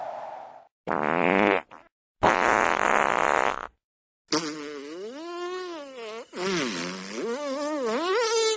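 Sea water splashing hard in three short rushes. Then a long buzzing tone with a fart-like quality takes over, wavering up and down in pitch for several seconds.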